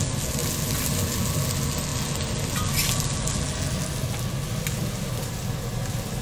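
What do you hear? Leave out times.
Food sizzling steadily on a steel flat-top griddle: eggs, a sausage and cubes of beef frying. A few sharp clicks of metal tongs and a spatula against the steel.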